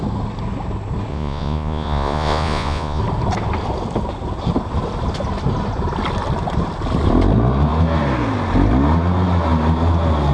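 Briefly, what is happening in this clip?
Polaris Sportsman 700 ATV engine working to free the stuck quad from deep mud.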